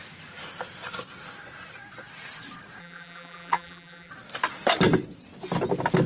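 Simplex mechanical rack-and-pinion jack being set under a shed frame and its handle worked: scattered metal clicks and knocks, with a cluster of louder clanks about four and a half seconds in and again near the end.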